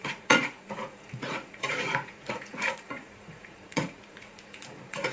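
Metal spoon stirring roasted peanuts in oil in a coated frying pan, an irregular run of clinks and scrapes against the pan.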